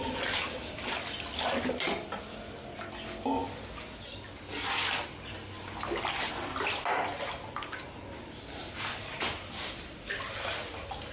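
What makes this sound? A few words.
ladle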